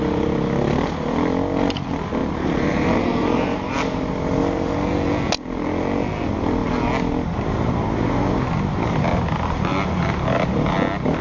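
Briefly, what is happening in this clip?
KTM EXC-F 250 enduro motorcycle's single-cylinder four-stroke engine, heard close from the rider's helmet, revving up and falling back again and again through gear changes, with wind rushing past and two sharp knocks.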